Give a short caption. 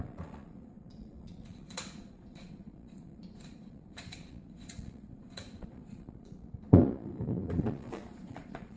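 Hand pepper grinder being twisted over a bowl, a run of dry crunching clicks.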